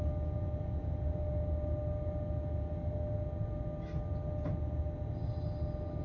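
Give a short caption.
A freight train's locomotive heard from inside the cab while running along the line.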